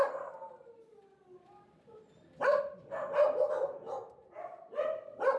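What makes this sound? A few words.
dog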